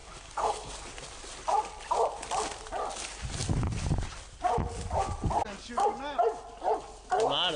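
A squirrel-hunting dog barking at a tree in short repeated barks that come in clusters of two or three: a treed bark, signalling that a squirrel is up the tree. A low rumble sounds about halfway through.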